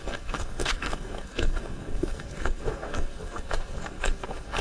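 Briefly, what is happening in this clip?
Close-miked chewing with steady wet mouth clicks and smacks, and a few sharper clicks now and then.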